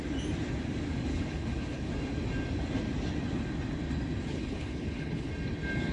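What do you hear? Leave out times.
Freight cars rolling slowly past: a steady low rumble of steel wheels on rail, with faint clicking and a thin, steady high-pitched wheel squeal running underneath.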